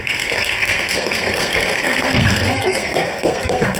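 Rustling with many scattered light taps and knocks, and faint voices in the background: the handling and stage noise of one panel speaker handing over the microphone and podium to the next.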